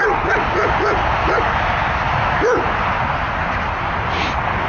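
An animal's short, high calls, each rising and falling in pitch, repeated quickly at about four a second. They thin out after a second and a half, with one more call near the middle, over a steady background rush.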